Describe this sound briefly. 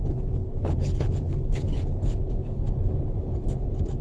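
Eating sounds: fingers mixing rice and food on a plate, with chewing, heard as a scatter of small soft clicks over a low steady hum.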